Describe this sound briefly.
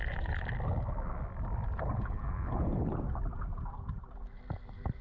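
Muffled rushing and gurgling of water around a camera held underwater while a diver swims over a reef.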